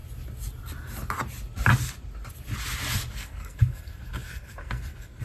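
Hands handling and smoothing a crocheted yarn piece on a wooden tabletop: soft rubbing and brushing, with a few light taps, the clearest about two seconds in.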